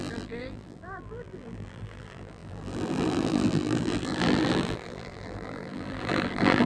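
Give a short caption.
Snowboard sliding and scraping over packed snow in several long swishes.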